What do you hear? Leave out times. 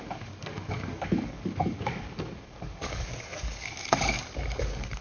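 Handling noise of black cables being pushed and pulled through a plastic brush wall plate: irregular clicks and knocks of plastic.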